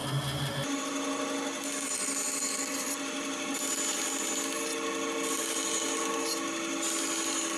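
Bandsaw running and making short straight relief cuts into a board. The blade's cutting hiss starts and stops several times as the wood is fed in and backed out, over the machine's steady hum.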